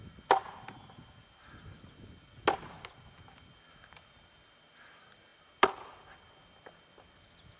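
Axe chopping into an upright wooden trunk: three sharp strikes, about half a second in, near three seconds and near six seconds, with a few lighter knocks between.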